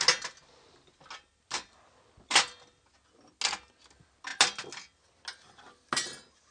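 Hand tools being set down and dropped into a metal tray on a wooden workbench: a string of short knocks and clicks at irregular intervals.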